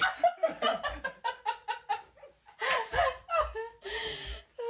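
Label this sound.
laughter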